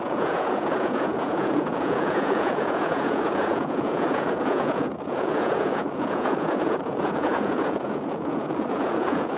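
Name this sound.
wind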